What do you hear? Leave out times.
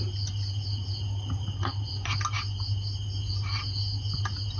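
Crickets chirping steadily in the background over a low, steady hum, with a few scattered light clicks and taps as the circuit board and parts are handled.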